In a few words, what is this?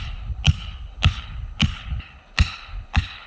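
wood tool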